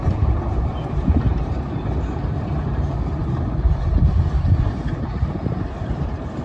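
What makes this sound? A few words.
steam locomotive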